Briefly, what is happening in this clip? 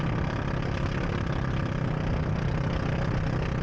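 Go-kart engine running continuously at speed through a lap, heard from onboard the kart. Its note stays steady, rising and falling gently in pitch.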